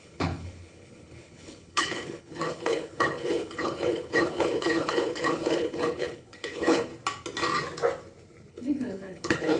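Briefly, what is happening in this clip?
Steel ladle stirring a thick curry mixture in a metal pot, knocking and scraping against the metal.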